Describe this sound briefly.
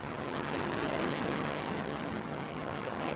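Small sea waves washing on the shore.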